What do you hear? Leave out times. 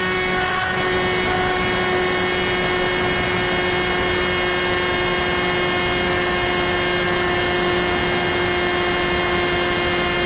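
Bixler 2 RC plane's brushless electric motor and propeller running in flight, heard from the onboard camera as a loud, steady whine at nearly constant pitch.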